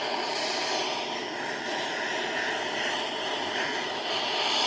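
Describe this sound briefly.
Handheld gas torch burning with a steady rushing roar, heating an LS harmonic balancer so it expands enough to slide onto the crankshaft snout.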